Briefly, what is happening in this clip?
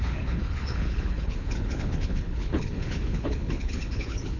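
Norfolk Southern freight train's cars rolling past, slowing: a steady low rumble with scattered clicks and knocks of wheels over the rail joints.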